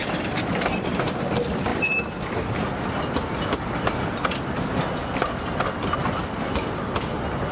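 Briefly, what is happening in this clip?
Narrow-gauge steam locomotive Urskog (1895) chuffing as it comes past.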